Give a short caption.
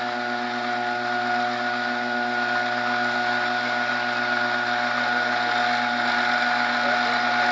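Small engine of a motorised tea-plucking harvester running steadily at one speed, growing gradually louder.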